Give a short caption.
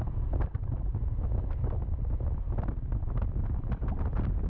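Heavy wind buffeting on the microphone of a Kymco Xciting 250i scooter riding at speed, a steady deep rumble, with the scooter's engine and road noise under it.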